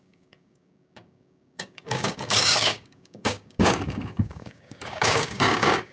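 Several short bursts of scraping and rattling, starting about one and a half seconds in, as the printer's main circuit board is pulled free from its plastic chassis.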